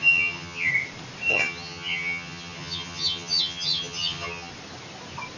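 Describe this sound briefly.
Birds chirping: scattered short, high chirps.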